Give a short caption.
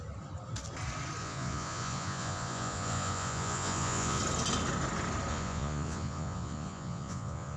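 A motor vehicle drives past on the street.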